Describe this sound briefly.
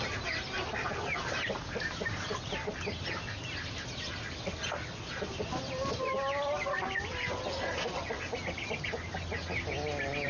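A flock of chickens clucking and chirping at close range.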